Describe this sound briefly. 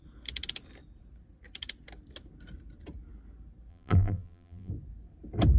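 Metallic clicks and clinks of a torque wrench, extension and 24 mm socket being handled and fitted together, in scattered short groups.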